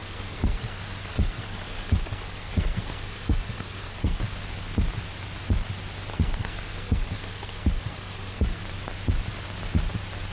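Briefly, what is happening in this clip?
A heartbeat played on the soundtrack.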